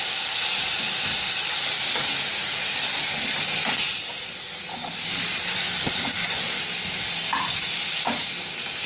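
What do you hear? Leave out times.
Chicken pieces sizzling in a pan of onion-tomato masala with soy sauce just added, being stirred.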